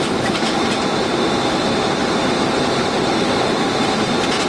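Steady engine and airflow noise heard from inside a Boeing 737-700 descending on approach: an even rush with a low rumble underneath. A few faint light ticks come through near the start and again near the end.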